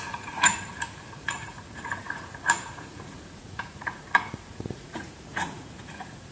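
About a dozen faint, irregular light metallic clicks from a steel C-clamp being tightened by hand, its screw and handle clinking, as it starts pressing a drawn-cup bearing into an ATV swingarm.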